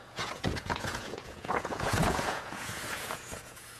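Paper rustling as the contents of an instruction envelope, sticker sheets among them, are drawn out and handled: irregular scrapes and rustles, loudest about halfway through.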